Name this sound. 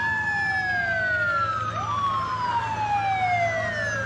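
police siren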